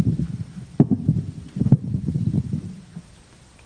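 Handheld microphone being handled: low rubbing rumble with two sharper knocks, about a second and two seconds in, that dies away before the end.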